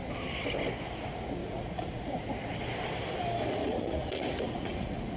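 Radio-controlled cars running on an asphalt track: a steady noisy hiss with no clear motor rhythm, and one sharp knock about four seconds in.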